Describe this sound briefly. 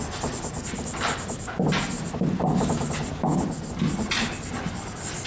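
Marker pen writing on a whiteboard: a run of short, irregular rubbing strokes as words are written out by hand.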